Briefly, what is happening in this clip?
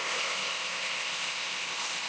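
Quadcopter drone's rotors humming steadily.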